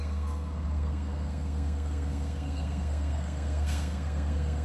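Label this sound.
diesel locomotive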